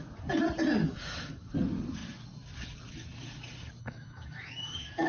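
A short cough about half a second in, then a pencil scratching faintly across paper as freehand lines are drawn.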